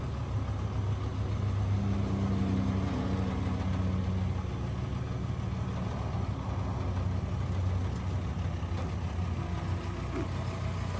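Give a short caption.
Gehl telehandler's diesel engine running steadily as the machine drives along.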